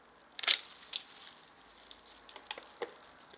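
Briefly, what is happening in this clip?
Clear adhesive film dressing being peeled from its paper backing and pressed on: scattered crinkling and crackling of paper and film.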